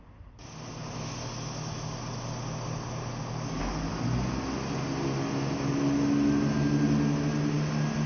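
East Midlands Railway Class 170 Turbostar diesel multiple unit pulling out of the platform, its underfloor diesel engines running with a steady drone that grows louder as it accelerates. The sound starts abruptly under half a second in.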